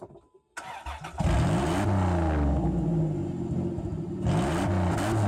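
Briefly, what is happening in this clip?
Straight-piped 3.3 L V6 of a Dodge Grand Caravan, with no muffler.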